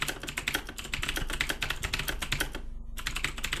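Fast typing on a computer keyboard: a quick, steady run of keystrokes with a brief pause about three seconds in.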